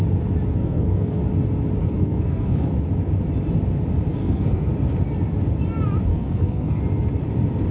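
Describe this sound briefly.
Steady cabin noise of an Airbus A320 in flight, heard from a seat over the wing: a deep, even rumble of engines and rushing air with a faint steady hum.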